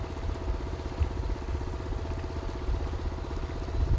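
Small engine of a jet-powered kayak running steadily, a low, even, fast-pulsing drone.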